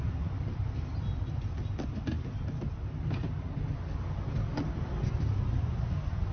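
Steady low rumble of street traffic, with a few light clicks and knocks from handling at the stall as pieces of offal go into a steel scale pan and plastic tub lids are moved.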